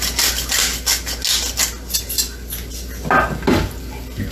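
Hand-twisted pepper grinder cracking peppercorns: a run of crisp grinding crunches, about three a second, that stops about two and a half seconds in.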